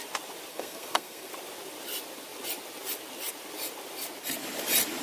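Short scraping strokes repeated about two a second, getting stronger toward the end, after two light clicks near the start.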